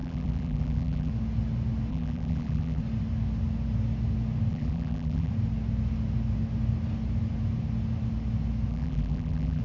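Steady low rumble with a constant hum, unchanging throughout: the background noise of a large room with its ventilation system running.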